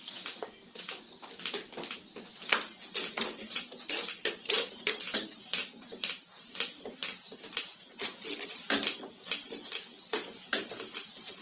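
Lightweight line retriever reeling in 6 mm rope: the rope runs onto the turning spool with an irregular stream of light ticks and clicks, a few a second, over a low rubbing sound.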